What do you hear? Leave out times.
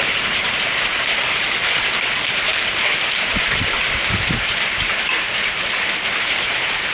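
Hailstorm with rain: a steady hiss of falling rain with many sharp ticks of hailstones striking hard surfaces.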